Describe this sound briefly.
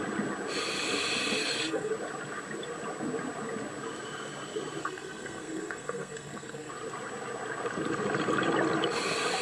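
Scuba diver breathing through a regulator underwater.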